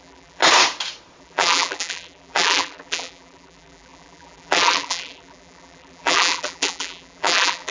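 WE Colt 25 gas blowback airsoft pistol firing six shots, about a second apart with a two-second pause midway. Each sharp crack is followed by one or two quieter clicks.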